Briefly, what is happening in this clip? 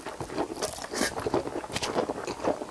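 Close-miked chewing and mouth sounds of a person eating Chapagetti black-bean instant noodles: a steady run of irregular wet clicks and smacks.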